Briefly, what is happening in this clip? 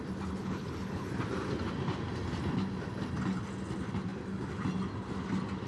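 Freight train boxcars and gondolas rolling past: a steady rumble and clatter of steel wheels on the rails, with scattered clicks.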